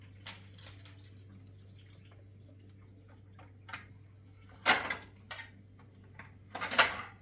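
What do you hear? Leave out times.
Pots and dishes clattering while water is handled, over a steady low hum.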